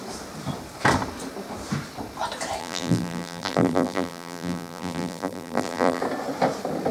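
Paper handling at a table: sheets rustling and being sorted, with scattered small clicks and knocks and one sharp knock about a second in.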